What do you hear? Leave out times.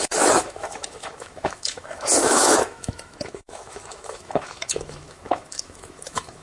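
Close-miked eating of spicy snail rice noodles: a steady run of small chewing and biting clicks, with about six louder slurps of noodles spread through.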